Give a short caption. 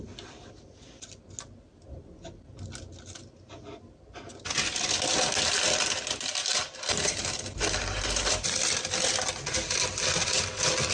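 Baking paper rustling and crinkling as it is handled and laid into a plastic storage box, in several spells with quiet gaps between.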